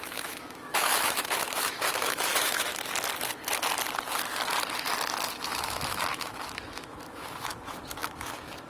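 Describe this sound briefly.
Butcher paper crinkling and rustling in irregular bursts as it is folded loosely around beef ribs.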